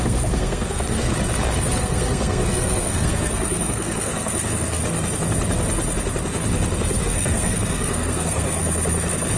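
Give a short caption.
Huey-type military helicopter hovering with a slung load, its rotor beating and turbine running steadily, with a thin steady high whine over it.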